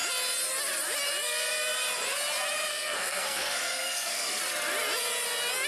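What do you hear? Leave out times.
Several 1/8-scale radio-controlled touring cars with small glow-fuel two-stroke engines, running at high revs. Their high whines overlap and keep rising and falling in pitch as the cars brake and accelerate through the corners.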